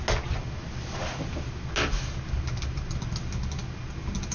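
Computer keyboard typing, faint: two firmer keystrokes about a second and a half apart, then a quick run of light key taps near the end.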